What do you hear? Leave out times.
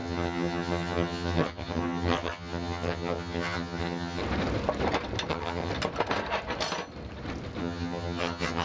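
Heavy rain falling steadily on a wet campsite.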